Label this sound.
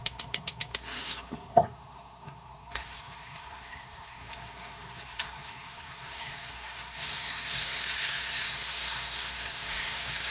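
frying food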